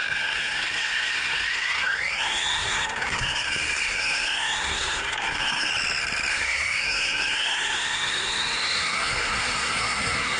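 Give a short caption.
Radio-controlled racing saloon car's motor and drivetrain whining, heard close from a camera on the car.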